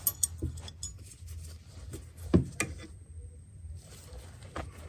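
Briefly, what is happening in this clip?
Cloth rag rustling and rubbing against engine-bay parts while a hand works down among the hoses, with scattered small clicks and knocks. The noise comes and goes irregularly.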